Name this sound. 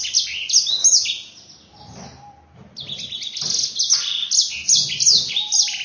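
songbird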